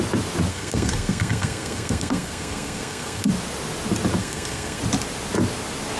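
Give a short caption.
Irregular light clicks and soft knocks, unevenly spaced, from a person handling things close to the microphone.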